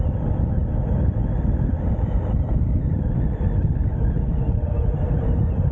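Wind buffeting the microphone and tyre noise on the road while an Ariel Rider X-Class 52V electric bike rides at speed, with a faint steady whine.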